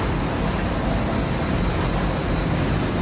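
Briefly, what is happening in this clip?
Two construction hoist cages running on their masts.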